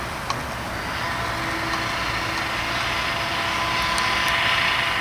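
Road saw (petrol cut-off saw for cutting road surface) running, its steady whine coming in about a second in over a low machinery rumble.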